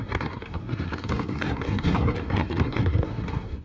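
Crumpled brown kraft packing paper crinkling and rustling continuously as a hand pushes through it inside a cardboard box.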